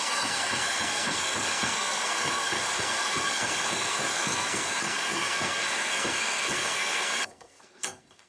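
Plumber's air-acetylene (Prestolite-type) torch flame burning steadily, a loud hiss with a rapid low flutter, heating a steel crank handle to red heat for bending. It cuts off abruptly about seven and a half seconds in, followed by a single short knock.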